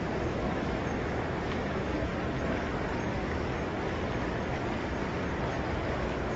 Glockenturm, Salzburg, Österreich - Glockenspiel
Zuerst hören wir zwei Kirchenglocken 11 Uhr schlagen. Dann das Glockenspiel.